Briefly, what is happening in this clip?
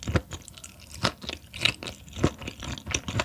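Close-miked chewing of raw Chinese herring.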